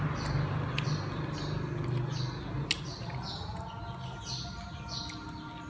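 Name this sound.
bird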